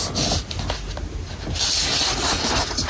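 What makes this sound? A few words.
paper handling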